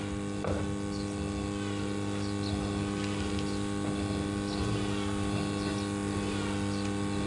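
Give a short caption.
Steady electrical mains hum from the sound system.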